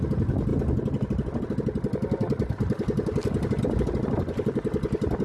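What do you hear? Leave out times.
Small boat engine running steadily with a fast, even pulse.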